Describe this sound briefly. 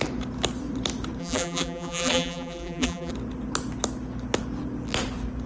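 Pressure flaking heat-treated Flint River chert while notching a point.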